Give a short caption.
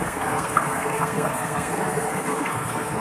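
Mountain stream flowing over small rock cascades and ledges: a steady, unbroken rush of running water.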